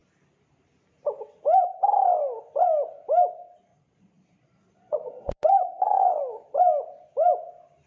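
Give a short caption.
Spotted dove (tekukur) cooing.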